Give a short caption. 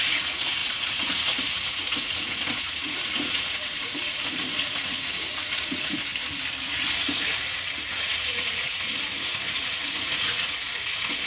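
Rui fish steaks sizzling and spitting in hot soybean oil in a frying pan, with now and then the scrape or tap of a metal spatula as the pieces are turned.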